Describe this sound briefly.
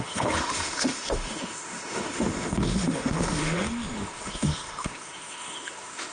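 Gill net being hauled by hand into a wooden canoe: irregular knocks and rustles of the wet mesh and sinkers against the boat, a few louder bunches of handling, with high chirping in the background.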